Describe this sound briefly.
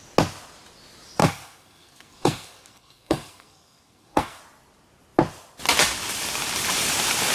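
Ground-stone axe in a wooden handle chopping into a thin tree trunk.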